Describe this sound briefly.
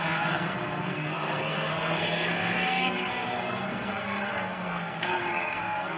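Hot saloon stock cars racing, their engines running hard at high revs, the pitch rising and falling as they accelerate and pass.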